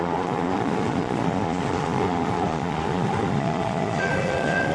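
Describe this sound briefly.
Steady rumble and rush of an SMRT C151 metro train heard from inside the passenger car as it runs through the tunnel.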